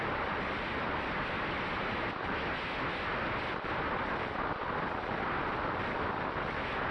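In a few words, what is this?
wind noise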